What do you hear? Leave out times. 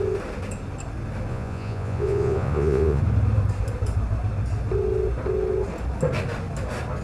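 Mobile phone ringback tone playing through the handset's loudspeaker.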